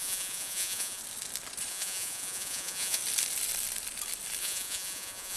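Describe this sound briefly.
Bone-in chicken sizzling and crackling in olive oil on a hot griddle plate over a single gas burner.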